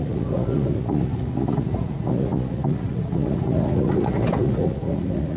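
Irregular sharp taps of a small bird's beak and wings striking a car's side mirror as it attacks its own reflection, with a quicker cluster of taps about three and a half seconds in, heard from inside the car.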